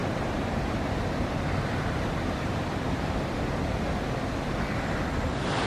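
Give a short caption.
Steady rushing noise of water in a canal lock.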